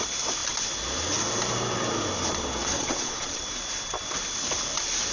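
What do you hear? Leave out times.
Dashcam recording inside a stationary vehicle.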